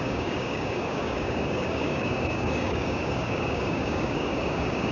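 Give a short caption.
Running poultry slaughter line machinery in the stunning, killing and bleeding section: a loud, steady machine noise with a continuous high whine on top.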